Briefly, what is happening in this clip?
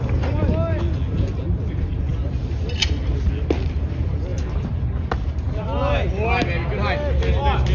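Voices calling out on and around a baseball field, with a few sharp knocks.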